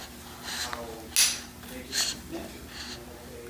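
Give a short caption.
A plastic toy knife tapping and clicking against plastic play food.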